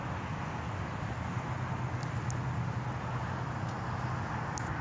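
Steady roar of highway traffic passing close by, with a few short high ticks over it.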